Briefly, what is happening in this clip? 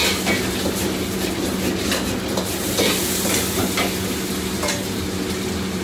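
Food sizzling in a wok while a metal ladle stirs and scrapes it, with scattered sharp clanks of the ladle against the wok. A steady hum runs underneath.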